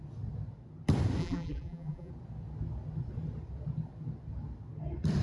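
A body slamming onto a training mat as an aikido partner is taken down to the floor, a sharp impact about a second in. A second sharp slap on the mat comes near the end, as the pinned partner lies face-down.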